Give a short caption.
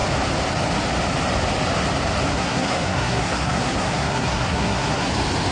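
Water pouring over a small concrete dam spillway into the channel below, a steady rushing.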